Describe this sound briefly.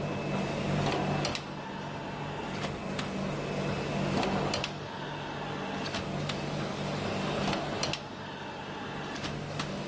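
Automatic cotton swab making machine running: a steady low hum under rapid, irregular clicking and clattering of its mechanism.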